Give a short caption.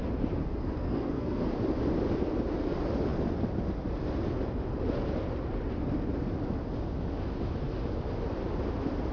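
Car driving along: steady road and wind noise with a low drone that wavers slightly.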